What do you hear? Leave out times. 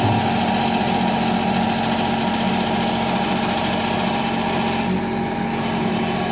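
CNC wood copy lathe running and cutting a spinning wooden blank: a steady motor hum and whine under the hiss of its cutters shaving the wood.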